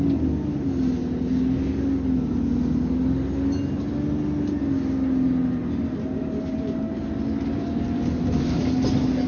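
Alexander Dennis Enviro400 double-decker bus on the move, heard from inside the lower deck: the engine and drivetrain drone with a tone that wavers up and down as the bus changes speed, over a low road rumble. A higher whine comes in about halfway.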